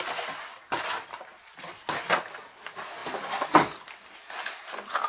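Handling noises of a boxed chess and checkers set: irregular taps, knocks and rustles of the packaging being handled, with a sharper knock about three and a half seconds in.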